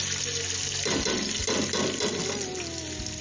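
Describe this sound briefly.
Sliced onions sizzling as they go into hot oil in a metal pot.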